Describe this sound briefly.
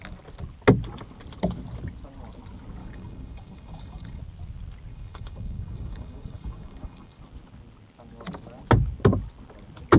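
Small boat out on the sea, with a steady low sloshing of water around the hull. Sharp knocks break through it.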